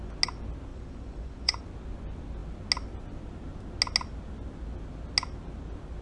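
Light, sharp clicks, evenly spaced about every 1.2 seconds with one quick double click in the middle. They come from a bridging wire being tapped against a mechanical keyboard PCB's switch pins to trigger a key, making the key flash.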